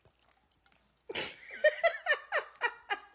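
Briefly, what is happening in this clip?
A person laughing.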